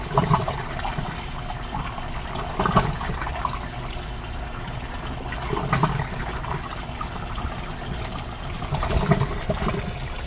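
Rinse water draining out of a twin-tub washing machine's wash tub through its drain hose, a steady run of water with irregular swells. A sharp knock comes just before the end.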